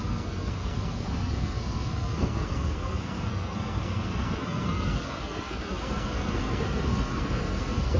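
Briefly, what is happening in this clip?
Busy city-street ambience: a steady rumble of road traffic, with cars, taxis and city buses running slowly close by and passers-by talking indistinctly.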